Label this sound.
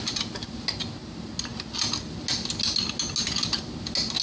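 wrench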